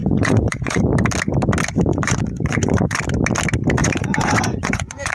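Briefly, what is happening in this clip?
A crowd of children clapping in a fast, uneven patter of sharp claps, with voices murmuring underneath.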